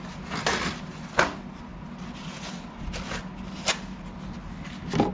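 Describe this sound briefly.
Handling noises: a dozen or so sharp clicks and taps as a plastic alcohol bottle and its cap are handled.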